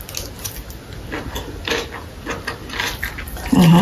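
A person chewing a mouthful of salad, with faint scattered soft clicks. Near the end comes a short hummed "mmm".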